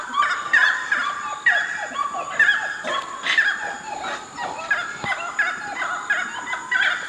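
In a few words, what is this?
wood-rail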